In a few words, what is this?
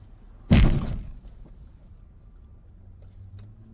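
vehicle collision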